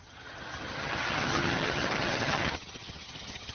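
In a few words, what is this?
coins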